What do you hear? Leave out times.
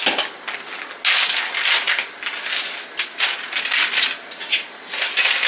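Clear plastic zip-top bag crinkling and rustling as it is handled, in a run of sharp crackles.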